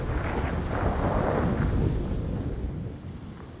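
A loud, low rushing rumble of churned water as a large anaconda lunges along the riverbed underwater, stirring up silt. The rumble fades away over the last second or so.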